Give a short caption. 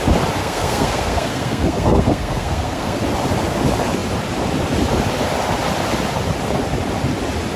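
Surf from a choppy sea breaking and washing up a sandy beach, a steady rush that swells and fades as the waves come in, with wind buffeting the microphone.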